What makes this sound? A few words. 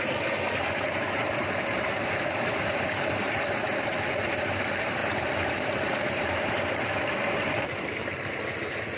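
flowing water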